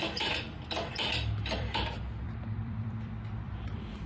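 Scooter being hoisted off the floor on ratchet straps and a hanging scale: creaks and sharp clicks from the straps and hook. From about one and a half seconds in, a steady low hum runs under them.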